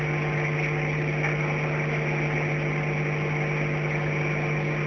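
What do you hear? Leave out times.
Steady low electrical hum, mains-type, over a faint hiss, with no other events.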